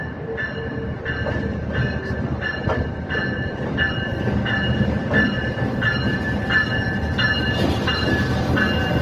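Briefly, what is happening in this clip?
Pakistan Railways diesel locomotive drawing slowly into a station platform, its engine running with a heavy rumble.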